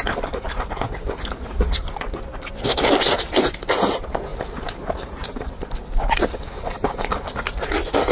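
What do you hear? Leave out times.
Close-miked eating: wet chewing and lip-smacking on roast pork, with irregular clicks and a few louder bursts as the meat is torn apart in plastic-gloved hands.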